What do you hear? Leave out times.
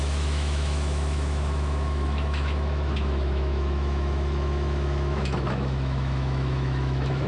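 Bobcat 843 skid steer loader engine running steadily at working speed.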